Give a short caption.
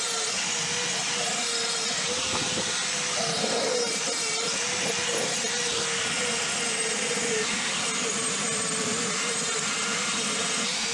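Rotary tool with a sanding drum grinding the steel jaws of an old pincer: a steady high whine that wavers in pitch as the drum bears on the metal, over a gritty hiss.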